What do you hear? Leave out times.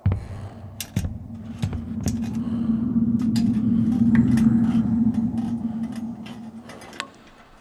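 Film sound-design drone.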